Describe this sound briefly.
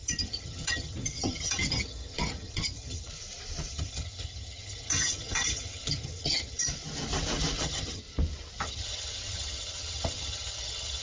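Food sizzling in a pan while a utensil stirs and clinks against it. Sharp clinks come first.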